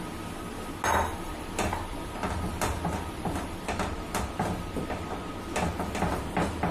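A spoon knocking and scraping against a nonstick kadhai as semolina is stirred into water and thickens into a stiff dough. The knocks come irregularly, with one sharp clack about a second in.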